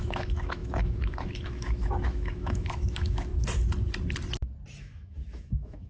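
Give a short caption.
Newborn kittens suckling at their nursing mother cat, a dense irregular run of wet smacking clicks.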